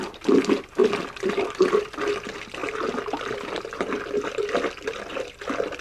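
Water glugging out of an upturned bottle into a dish tub, in gulps about two or three a second at first, then running as a steadier stream.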